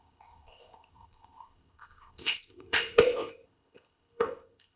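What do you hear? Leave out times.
Clear slime being squeezed out of a plastic tube and kneaded by hand, giving wet, sticky squelches, clicks and pops of trapped air.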